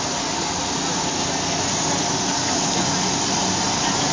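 Steady hiss of steam from a miniature steam locomotive standing with steam up, getting a little louder about two seconds in.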